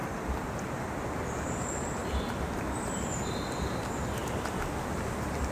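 Strong wind on the microphone: a steady rushing hiss with low buffeting thumps. Faint high bird calls come through about one and a half to three and a half seconds in, and a short sharp click near the end.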